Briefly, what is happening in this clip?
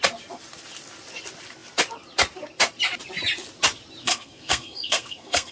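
Chickens clucking.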